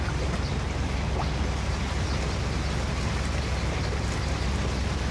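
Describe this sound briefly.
Live-fish delivery truck running steadily: a low engine hum under a constant rushing wash, with a few faint knocks.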